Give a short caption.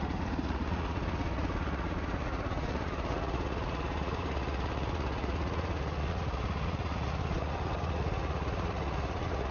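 Wheel Horse garden tractor engine running steadily, heard close up from on board as the tractor crawls over rough ground.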